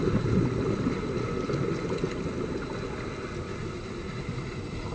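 Underwater bubbling of exhaled air from a scuba regulator, loudest at first and fading away over a few seconds, with a few sharp clicks near the end.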